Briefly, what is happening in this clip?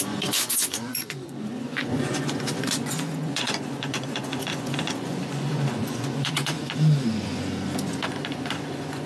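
Repeated sharp metallic clinks and rattles of hand tools and loose steel bolts being handled and set down on a concrete floor while a scooter's rear exhaust and swingarm are unbolted, over a faint steady hum.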